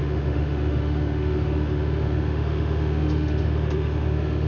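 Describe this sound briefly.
Can-Am Defender side-by-side engine and drivetrain running with a steady low drone while driving, heard from inside the cab.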